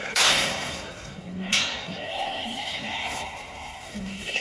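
Alpacas humming: a string of short, low, nasal calls, some wavering higher. A sharp knock about a third of a second in is the loudest sound.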